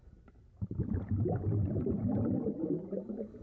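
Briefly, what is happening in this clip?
A snorkeller breathing through a snorkel, heard muffled underwater.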